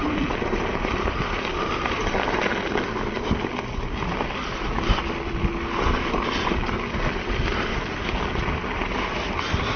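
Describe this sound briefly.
Electric unicycle riding over a rough dirt path: wind rumbling on the microphone, with a continual crunch and frequent knocks and rattles from the tyre on the uneven ground.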